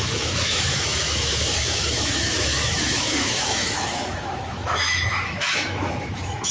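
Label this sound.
hiss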